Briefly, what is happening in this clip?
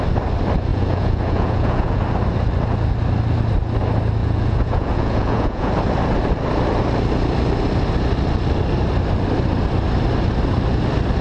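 KTM 690 Duke's single-cylinder engine, fitted with an Akrapovic slip-on and a decat bypass pipe, running at a steady cruise, with wind rushing over the microphone.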